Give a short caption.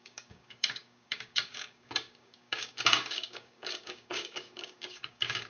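Small screws being backed out of an electricity meter's circuit board with a hand-held precision screwdriver: an irregular run of light metal clicks, taps and scrapes. Now and then there is a short clatter of small hardware set down on the desk.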